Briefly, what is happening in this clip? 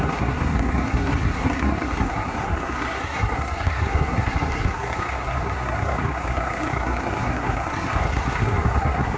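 New Holland TN75DA tractor's diesel engine running at a steady idle while the front loader's raised bucket is lowered to the ground.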